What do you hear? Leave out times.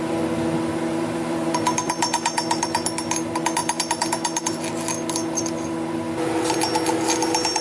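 Air chisel rattling against a fresh steel weld bead, chipping off the slag in two bursts of fast, even strikes.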